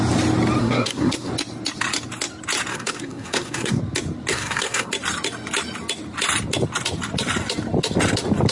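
Hand hammer striking metal during truck diesel engine repair work, in a steady run of sharp blows at about three a second that starts about a second in. A steady low hum comes before the blows.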